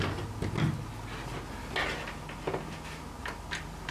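Plastic case of a Toshiba C50 laptop knocking and clicking against a wooden workbench as it is handled and turned over: a thump just under a second in, a sharp click about two seconds in, then a few light ticks.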